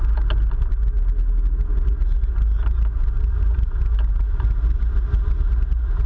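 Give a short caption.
Sportfishing boat's engines running steadily, heard as a loud low rumble.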